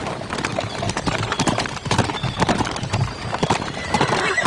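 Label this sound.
horse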